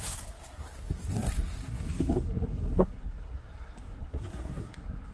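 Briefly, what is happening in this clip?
Wind buffeting the microphone in a low rumble, with irregular crunching footsteps through dry undergrowth.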